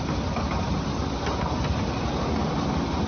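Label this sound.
steam whistle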